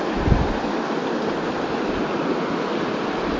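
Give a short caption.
Shallow rocky mountain stream: a steady rush of water running over stones, with a couple of brief low thumps on the microphone.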